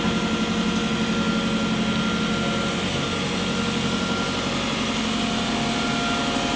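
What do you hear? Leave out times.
JCB 3CX backhoe loader's diesel engine running steadily while the backhoe arm is worked on its hydraulics.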